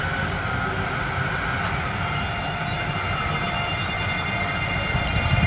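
SNCF double-deck TER electric multiple unit moving slowly past, with a steady low rumble. Several thin high whining tones from its traction equipment come in about one and a half seconds in.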